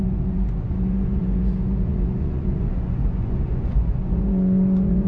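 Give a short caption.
VW Golf 7.5 GTI TCR's turbocharged 2.0-litre four-cylinder engine under hard acceleration, heard from inside the cabin, with steady road and tyre rumble beneath.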